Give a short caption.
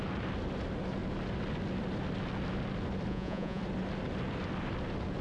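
Supercharged 1630 cc engine of a 2016 Sea-Doo RXP 300 personal watercraft running hard at speed, its steady drone holding nearly level with small rises and dips, over the rush of water against the hull.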